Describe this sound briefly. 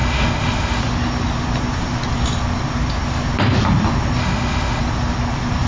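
A few sharp knocks and clatters from handling things in a quiet room.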